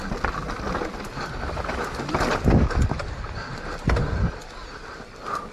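E-mountain bike descending a dirt forest trail at speed: tyres running over dirt and roots and the bike rattling, with knocks throughout and two heavy thumps, about two and a half and four seconds in.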